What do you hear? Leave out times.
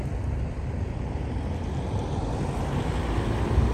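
Wind rumbling on the microphone.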